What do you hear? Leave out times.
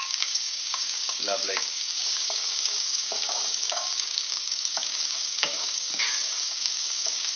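Chopped onion, carrot and celery sizzling steadily in hot oil in a frying pan, stirred with a wooden spoon that knocks against the pan now and then.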